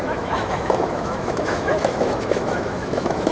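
Soft tennis rubber balls being struck, about four sharp pops over a few seconds, against open-air hubbub and distant voices at the courts.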